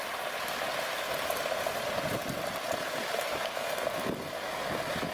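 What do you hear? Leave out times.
Caterpillar 3126E inline-six diesel of a Ford F750 water truck running, with water gushing from the gravity-fed rear spray bar onto gravel as a steady hiss.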